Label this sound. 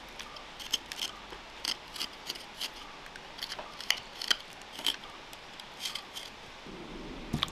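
knife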